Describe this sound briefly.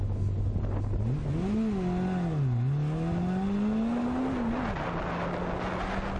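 Fiat 850 Spyder's rear-mounted four-cylinder engine being driven hard through an autocross course, heard from the open cockpit with heavy wind on the microphone.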